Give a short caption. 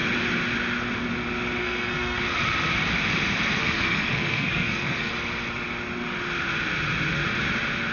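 Yamaha jet ski engine running at high speed.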